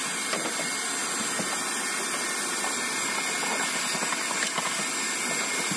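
Vacuum cleaner running steadily, sucking up attic dust and debris, with a few faint ticks.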